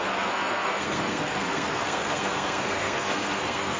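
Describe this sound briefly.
A lava fissure spattering.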